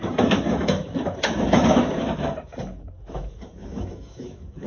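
Loud rustling and bumping movement noise close to the microphone, with scattered clicks, fading near the end.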